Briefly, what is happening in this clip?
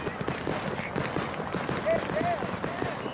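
Firework crackling.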